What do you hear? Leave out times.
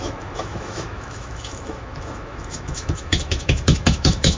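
Hands shaping minced meat into cutlets.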